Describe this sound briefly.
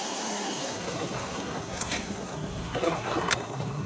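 River water flowing and rippling, with uneven swishing swells and a few sharp clicks.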